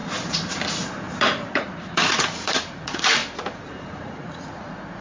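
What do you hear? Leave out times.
Crinkling and rustling of a foil coffee-bean bag being opened and handled, with scattered clicks and knocks of things set down on a countertop.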